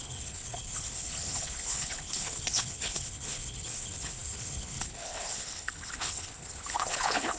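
Water splashing and trickling in lake shallows as a mesh keepnet is handled, from about halfway on. A steady high insect drone runs underneath, and two sharp clicks sound about two and a half seconds in.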